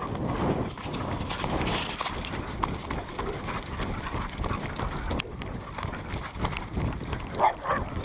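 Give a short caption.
A pack of excited dogs running on a dirt trail around a walker.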